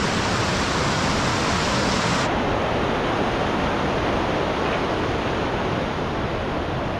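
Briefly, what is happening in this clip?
Fast mountain creek rushing over boulders as a steady whitewater noise.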